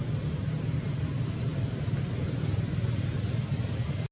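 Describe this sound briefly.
Steady low rumble with an even hiss, with no clear animal calls in it.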